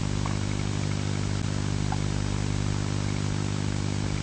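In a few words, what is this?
clicks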